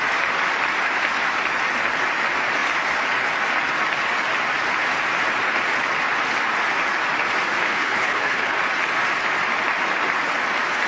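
Large audience applauding steadily, a sustained ovation in answer to a line of a speech.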